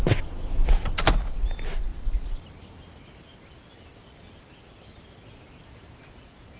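A few sharp knocks and clicks over a low rumble, which stops suddenly about two seconds in; then a faint outdoor hush.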